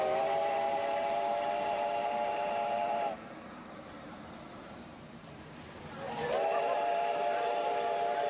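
Steam locomotive's chime whistle sounding two long blasts, a chord of several notes, each scooping up slightly as it starts. The second blast begins a little past the middle.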